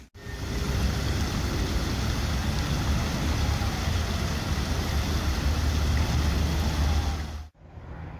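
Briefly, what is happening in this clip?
Public fountain's water jet splashing into its stone basin: a loud, steady rushing noise.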